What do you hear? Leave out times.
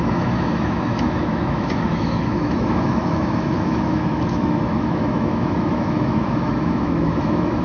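JCB 3DX backhoe loader's diesel engine running steadily while the backhoe arm digs soil and swings to load a tipper truck.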